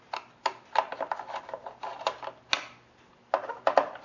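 A Torx T27 driver backing the screws out of a chainsaw's plastic top cover: a quick, irregular run of sharp clicks and ticks from the driver and the screws against the cover.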